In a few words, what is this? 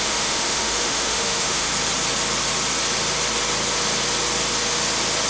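sawmill engine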